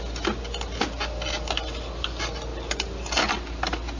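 Scattered light plastic clicks and taps from the blue side cover and drive belt of a Dolphin Nautilus robotic pool cleaner being worked loose by hand.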